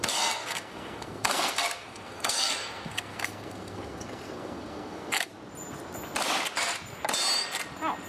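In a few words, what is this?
gunshot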